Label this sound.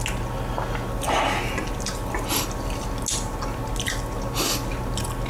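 slurping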